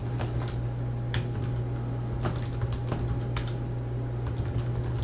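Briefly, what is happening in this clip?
A few faint, scattered light clicks, irregularly spaced, over a steady low hum.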